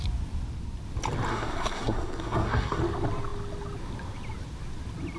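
Sea water lapping and splashing against a plastic kayak hull as it moves, with a steady low rumble of wind on the camera microphone. A faint steady hum comes in for a couple of seconds partway through.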